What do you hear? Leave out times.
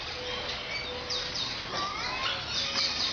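Small birds chirping continuously: many short, high chirps in quick clusters over faint outdoor background noise.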